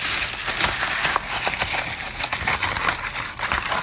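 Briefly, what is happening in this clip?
Paper and plastic seed packaging being handled.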